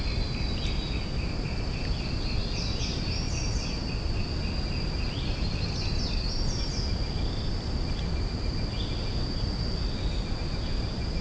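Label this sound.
insects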